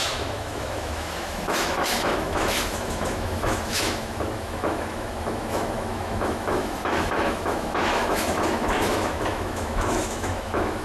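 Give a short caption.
Funicular car running up its inclined track, heard from inside: a steady low hum under irregular clicks, knocks and rattles.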